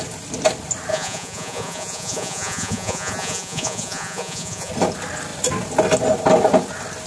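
Battered fish cutlets sizzling in hot oil in a frying pan, with a spatula clicking and knocking against the pan as they are turned. A few light clicks come early and a cluster of louder knocks near the end.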